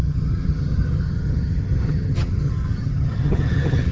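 Low, steady background rumble of a large indoor room, with a faint hum and a few faint clicks, one about halfway through and two near the end.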